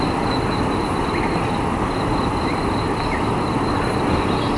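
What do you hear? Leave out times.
Outdoor dawn ambience.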